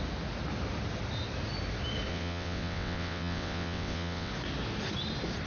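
Steady rush of rippling water from a stream's small cascade, with a few short, faint, high bird chirps scattered through.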